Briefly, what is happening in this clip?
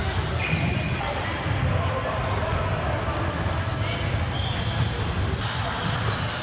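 Basketballs bouncing on a hardwood gym floor, echoing in a large hall, over indistinct chatter.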